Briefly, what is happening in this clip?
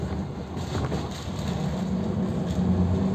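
Inside a moving PAZ 320405-04 city bus: the engine's steady low rumble with rattles and knocks from the body and fittings.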